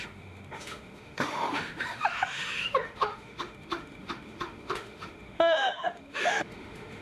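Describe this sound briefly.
A person laughing in several short bursts, with light clicks and knocks in between.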